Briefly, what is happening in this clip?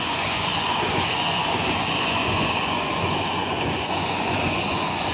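Electric multiple unit passenger train passing close by at speed.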